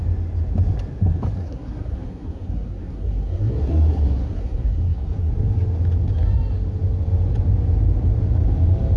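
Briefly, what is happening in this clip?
Car driving, heard inside the cabin: a steady low rumble of engine and road noise.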